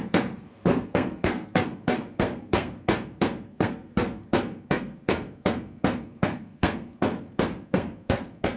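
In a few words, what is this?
hammer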